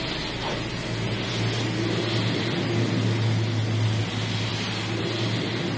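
A low, steady rumbling drone that grows a little louder about a second in.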